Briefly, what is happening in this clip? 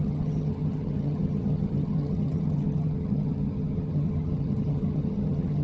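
Steady cabin noise inside a Boeing 737-700 airliner: the CFM56-7B jet engines and rushing air make an even rumble, with a faint steady hum over it.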